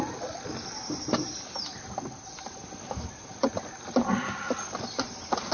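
Steady high-pitched insect drone, with a few short falling whistles and a scattering of sharp clicks and knocks, most of them in the second half.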